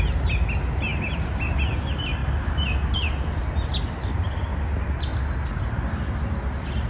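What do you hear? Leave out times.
Several small birds chirping and singing in short, repeated calls, over a steady low rumble.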